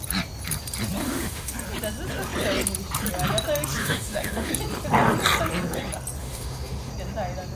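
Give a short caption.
Two dogs, a Brussels Griffon and a German Shepherd, playing tug over a leash, with scattered short yips and whimpers and occasional light clicks.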